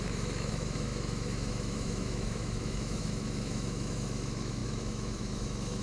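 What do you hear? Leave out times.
Pressure washer's gasoline engine running steadily under load, a constant engine hum over the hiss of the spray, without let-up.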